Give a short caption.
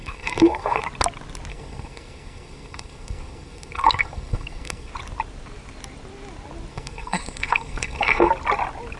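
Pool water splashing and sloshing against a waterproof camera held at the waterline, in three short bursts with sharp clicks.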